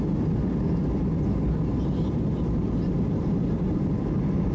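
Steady loud rumble of an airliner's jet engines and cabin, heard from inside the cabin as the aircraft rolls along the ground, with a faint steady whine above it.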